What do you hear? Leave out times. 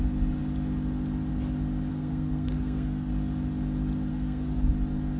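Steady low electrical hum and background noise from the recording setup.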